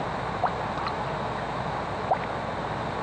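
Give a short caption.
Steady soft hiss of ambience.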